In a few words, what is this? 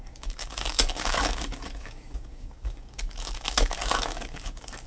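card pack wrapper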